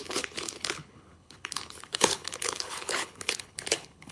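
Clear plastic sleeve crinkling in irregular rustles as the brochure inside it is lifted and handled, with a short lull about a second in.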